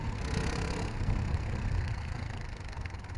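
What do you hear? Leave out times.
Motorcycle engine pulling along under throttle. Its pitch climbs.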